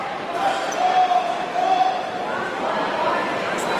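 Indistinct voices of people talking and calling out, echoing in a large hall, with a sharp knock near the end.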